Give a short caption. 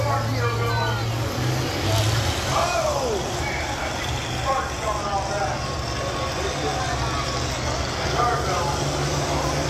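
Large diesel combine harvester engines running with a steady low drone, with people's voices talking over it.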